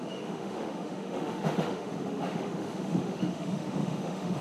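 New York City subway car riding, heard from inside: a steady rumble with a few clanks around the middle.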